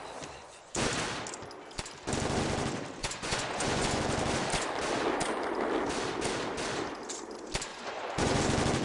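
Automatic gunfire in repeated bursts of sharp shots, with a long dense volley from about two and a half seconds in and a last loud burst near the end.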